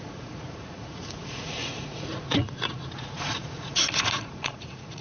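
Engine oil draining from a motorcycle's drain plug into a metal drain pan, a faint steady trickle, broken by a sharp click about halfway through and a short run of clicks near the end.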